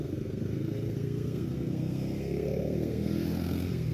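A vehicle engine running, rising in pitch as it is revved or accelerates from about two seconds in, then dropping back near the end.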